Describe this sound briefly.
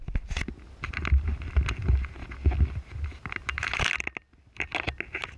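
Wind buffeting an action camera's microphone.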